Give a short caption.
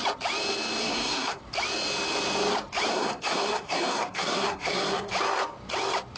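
Cordless drill drilling a hole into a vehicle's painted metal body, run in several long bursts that rise in pitch as the motor spins up.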